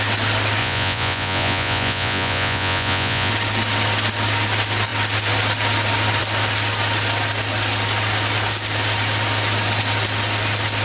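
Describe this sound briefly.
Large wood bonfire burning: a steady rushing hiss with occasional crackles, over a steady low hum.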